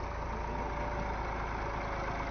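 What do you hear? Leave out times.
Massey Ferguson 385 tractor's diesel engine running steadily as the tractor drives, pulling a trailer over soft earth.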